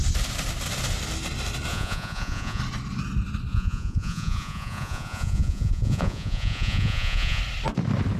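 A firework aerial shell exploding inside a mortar tube in a culvert-pipe mortar rack: a sharp crack about six seconds in, then a sharper blast about two seconds later, over a steady hiss.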